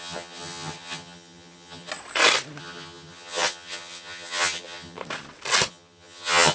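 Crunching footsteps, about one a second, starting a couple of seconds in.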